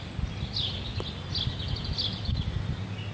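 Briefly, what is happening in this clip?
Small songbirds chirping.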